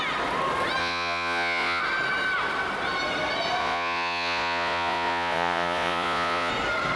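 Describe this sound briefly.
Crowd of spectators and teammates shouting and cheering on the swimmers in a race, many high-pitched voices overlapping, with water splashing beneath.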